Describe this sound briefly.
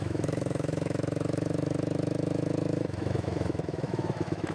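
Kawasaki 300cc four-wheeler's single-cylinder engine running loud and steady through an aftermarket DG muffler.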